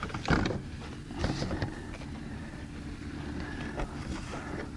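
Black corrugated plastic drain pipe being handled and pushed together, giving a few short clicks and scrapes, over a steady low rumble.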